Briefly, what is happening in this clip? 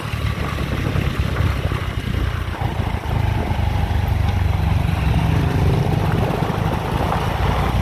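Motorbike engine running at riding speed, with wind rushing over the microphone.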